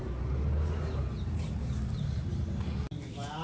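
Busy market street ambience: a steady low rumble with indistinct voices of people around. It cuts off abruptly near the end, where a single voice begins in a quieter room.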